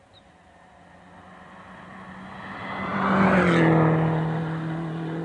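Rally car at speed on a tarmac stage, approaching and passing close by. Its engine note builds to a peak and drops in pitch as it goes past, about three and a half seconds in. About five and a half seconds in the engine note cuts back suddenly, and the sound fades as the car drives away.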